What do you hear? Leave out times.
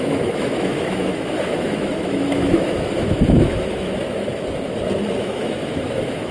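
River water rushing and gurgling around and through a rotary screw fish trap: a steady low rush.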